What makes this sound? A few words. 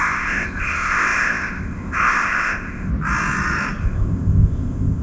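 crow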